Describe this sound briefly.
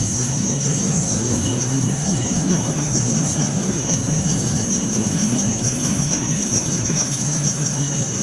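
Insects chirping in a continuous high-pitched trill that pulses rapidly, with fainter, higher chirps coming and going over it.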